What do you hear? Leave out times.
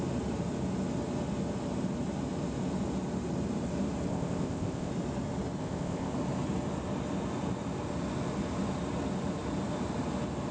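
Light aircraft's piston engine and propeller running steadily, heard inside the cockpit of an Evektor EV-97 Eurostar on approach to land.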